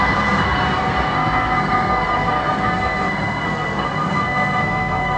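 Dutch level-crossing warning bell ringing continuously, with a low rumble underneath.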